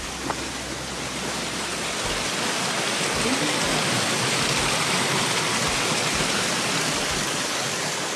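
Small forest waterfall cascading over rocks into a stream: a steady rush of water that grows a little louder about two seconds in.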